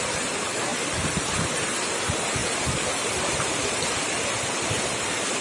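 Shallow mountain river rushing steadily over a bed of stones and boulders, with brief low rumbles of wind on the microphone.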